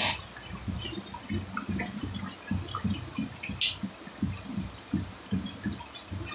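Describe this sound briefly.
Semolina kakara pitha deep-frying in hot oil in a kadhai: a faint, steady sizzle with scattered crackles and pops. A few sharper clicks stand out.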